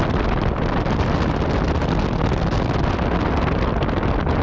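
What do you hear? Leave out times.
Yamaha MT-09 Tracer's three-cylinder engine running at a steady road speed under heavy wind rush on the microphone while riding.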